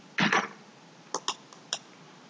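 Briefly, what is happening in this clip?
Computer mouse clicks.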